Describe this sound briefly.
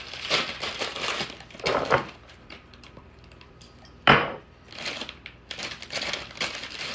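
Plastic chip bag crinkling in bursts as it is handled.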